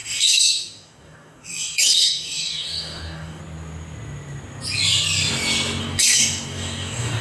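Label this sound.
lovebird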